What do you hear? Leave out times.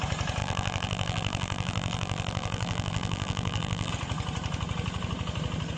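The water-cooled single-cylinder diesel engine of a walk-behind reaper-binder running steadily with a fast, even chug as the machine cuts grain.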